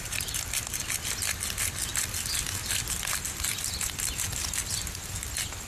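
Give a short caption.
Minced meat frying in a cast iron pan over an open fire.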